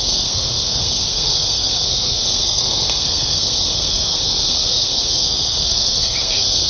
大牛稠, Daniuchou, Dayuan Dist. - The plane took off
Cicada cry, Bird call, Dog sounds, Near the airport runway, The plane took off
Zoom H2n MS+XY